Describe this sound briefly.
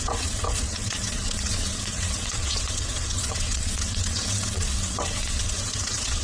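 Sliced garlic sizzling in hot cooking oil in a nonstick pan, with scattered crackles and pops.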